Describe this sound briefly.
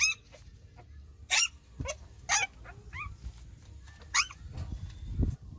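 Newborn puppies crying.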